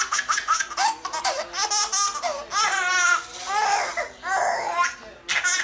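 Baby laughing hard in quick, repeated bursts.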